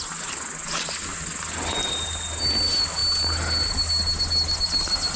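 Insects trilling steadily and high-pitched. A thin, high, steady whistle-like note comes in about halfway and holds to the end.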